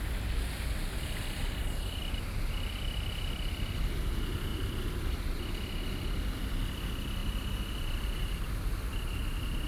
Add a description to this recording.
Frogs calling, Sony PCM D50 + Soundman OKM II